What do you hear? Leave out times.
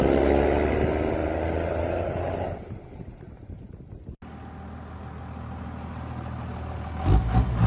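Pickup truck engines run hard in a run of short clips. A diesel pickup revs as it spins through snow with black exhaust smoke.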